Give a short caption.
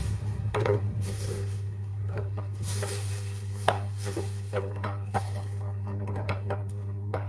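Eggs clicking against each other and the plastic box as they are set in one by one, with a plastic bag crinkling now and then and a steady low hum underneath.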